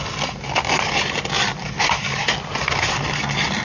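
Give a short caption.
Sheet of origami paper being folded by hand into a box: irregular rustling and crinkling, with crisp clicks as creases are pressed down.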